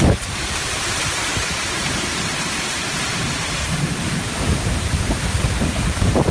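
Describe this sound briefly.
Severe thunderstorm: heavy wind-driven rain with strong gusts buffeting the microphone.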